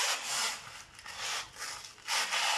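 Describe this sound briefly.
A stiff plastic-bristled scrub brush scrubbing a metal mesh range hood grease filter in rapid back-and-forth strokes.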